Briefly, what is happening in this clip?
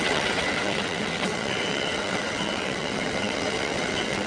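Amtrak P42 diesel locomotive approaching and passing at speed.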